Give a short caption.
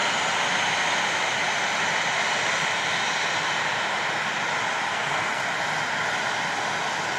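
Boeing 737-800 airliner's jet engines running loud: a continuous roar with steady high whining tones, slowly fading over the stretch.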